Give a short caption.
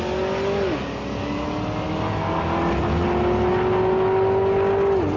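Cadillac CTS-V sedan's V8 at full throttle on a drag-strip launch, its pitch climbing and dropping back at three upshifts as the car pulls away and fades.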